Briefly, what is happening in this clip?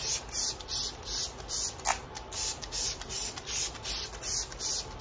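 Smashbox makeup setting spray pumped rapidly at the face.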